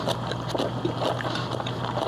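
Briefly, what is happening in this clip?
Chewing a mouthful of food up close, with many short wet clicks and smacks scattered throughout, over a steady low hum.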